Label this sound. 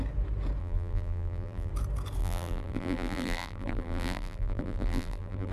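freezer frost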